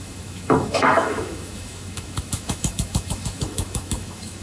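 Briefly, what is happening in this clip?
Wire-mesh flour sieve being tapped to sift flour and baking powder.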